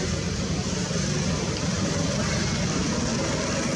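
Steady outdoor background noise: a low rumble under a high hiss, with no distinct event, growing a little louder near the end.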